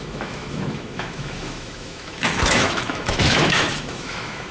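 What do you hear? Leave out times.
A door banging.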